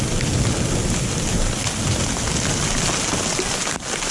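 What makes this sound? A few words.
rain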